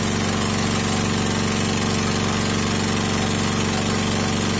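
Sakura Storm D9000E portable generator's engine running at a steady, unchanging speed under heavy electrical load, with about 46 amps drawn through a load bank.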